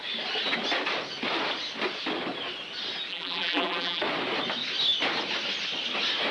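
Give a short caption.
Farmed mink squealing and chattering amid a continual irregular rattling of wire-mesh cages as the cages are opened.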